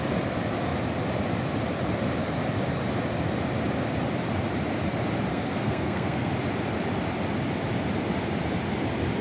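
Steady rushing noise that stays even throughout, with no distinct events.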